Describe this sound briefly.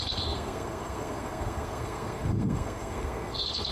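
Small songbirds calling.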